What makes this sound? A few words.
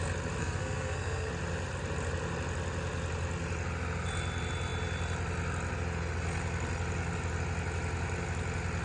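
tractor engine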